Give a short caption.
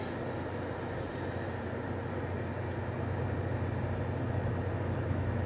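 Steady low hum of glass-door refrigerated display coolers in a store.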